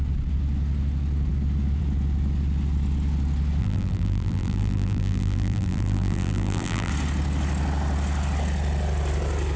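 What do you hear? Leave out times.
Fokker D.VII biplane's piston aero engine running steadily at low power on the ground.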